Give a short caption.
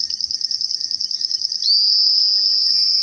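Dense evening insect chorus: a steady high-pitched trill.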